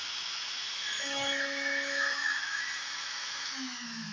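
LongMill CNC's router spindle running with a steady high whine as the V-bit finishes its last cuts, then switched off near the end, its pitch falling as it winds down.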